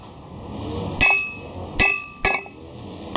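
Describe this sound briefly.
A hammer tapping a steel sprocket and hub on a moped wheel to seat it. Five sharp, ringing metallic blows come at an uneven pace.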